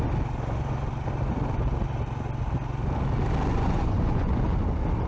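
Motorcycle engine running steadily under way, heard from the rider's seat over a steady rush of road noise.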